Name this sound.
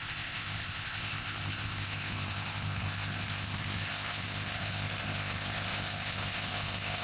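tractor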